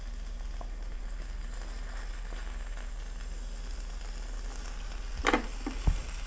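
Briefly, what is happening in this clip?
Beef steak sizzling steadily on a ridged grill pan over a small brazier fire.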